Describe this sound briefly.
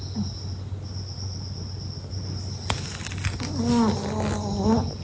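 A sleeping Maltese dog breathing.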